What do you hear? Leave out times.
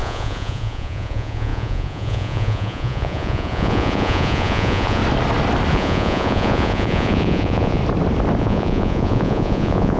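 Suzuki Grand Vitara off-roader driving, its engine running under heavy low rumble and wind buffeting on the microphone.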